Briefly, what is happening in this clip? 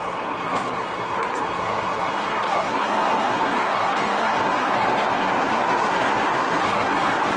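Road traffic noise.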